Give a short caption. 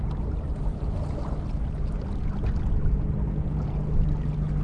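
Steady low hum over a low rumbling background, with a few faint light clicks.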